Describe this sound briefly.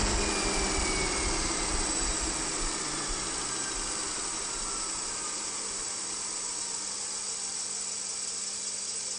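Ward Leonard drive's machines spinning down after the AC drive motor is disconnected.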